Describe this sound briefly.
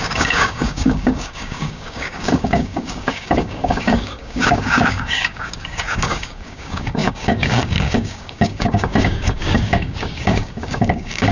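Gloved hands handling engine intake parts: irregular rubbing and scraping with small clicks and knocks of plastic and metal.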